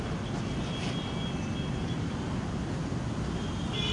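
Steady low outdoor rumble, with a faint thin high tone about one to two seconds in.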